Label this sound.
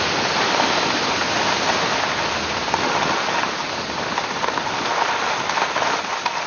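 skis on snow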